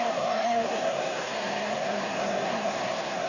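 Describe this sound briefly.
Drag racing truck engine running hard at the strip, its note wavering up and down as it is revved.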